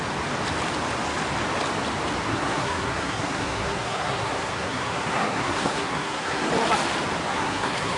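Steady rush of a shallow river flowing, with a few light splashes of someone wading through it.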